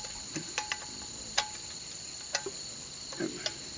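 A few sharp metal clicks as the latch on a military mess kit is worked to close the kit, over steady high-pitched insect chirring.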